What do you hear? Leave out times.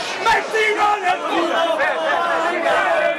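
A large crowd of protesters shouting together, many voices at once, loud and continuous, with scattered sharp cracks through the din.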